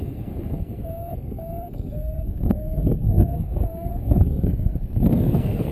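Paragliding variometer beeping: six short beeps about two a second, each rising slightly in pitch, the tone that signals the glider is climbing in lift. Wind buffets the microphone throughout.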